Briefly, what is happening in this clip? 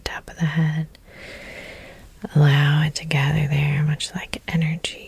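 A woman's soft, whispery speech in short phrases, with sharp clicks between them.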